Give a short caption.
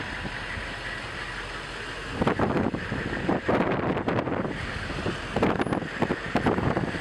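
Steady road and engine noise from a moving vehicle driving behind a convoy of military Humvees.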